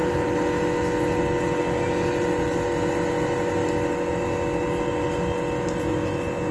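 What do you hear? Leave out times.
Steady hum made of several constant tones, holding an even level throughout.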